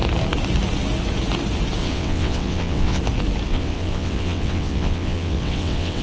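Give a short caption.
Steady rain falling on a street: an even patter of drops with many small ticks.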